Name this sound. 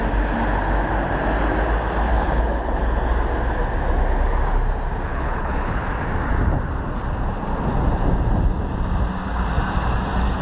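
street ambience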